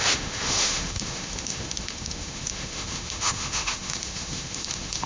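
Wood campfire crackling with scattered small snaps, along with a kitchen knife cutting through tomatoes.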